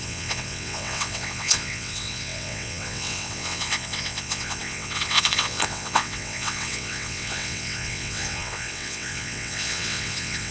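Plastic clicks from a Kodak M35 film camera being handled: one sharp click about a fifth of the way in as the winding handle is pulled up, then a short cluster of clicks about halfway through as the back cover is unlatched and opened. A faint outdoor background runs underneath.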